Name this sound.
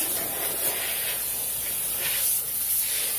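steam cleaner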